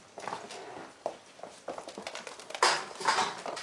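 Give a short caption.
Weimaraner puppies scrabbling about on a hard floor: many small clicks and pattering scuffs of claws and paws.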